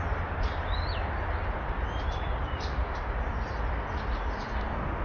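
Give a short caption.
Outdoor street ambience: a steady rush of wind on the microphone and distant traffic rumble.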